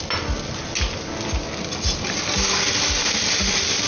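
Spiral-cut potatoes sizzling as they fry in a pan, the sizzle growing louder about two and a half seconds in as they are stirred and turned with tongs. A light click just after the start.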